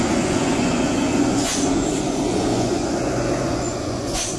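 Heavy loaded tandem-axle truck passing close while going downhill, its running gradually fading as it pulls away. Two short hisses, typical of air-brake release, come about one and a half seconds in and again near the end.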